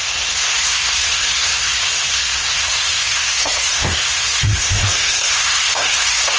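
Shell-on shrimp frying in butter and garlic in a pan, a steady sizzling hiss. A little past halfway a spatula starts stirring them, with a few clicks and a couple of dull knocks against the pan.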